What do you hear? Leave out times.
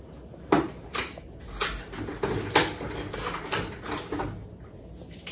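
Hands handling medical supplies while the injection is prepared.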